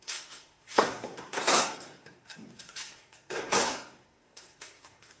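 The flat stainless-steel plates of a folding wood-burning camp stove clinking and scraping against each other and the table as the stove is taken apart. There are three louder metallic clatters, about a half, one and a half and three and a half seconds in.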